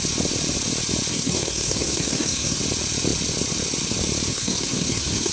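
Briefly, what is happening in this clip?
Small electric motor of a Lego Technic model running with a steady whir.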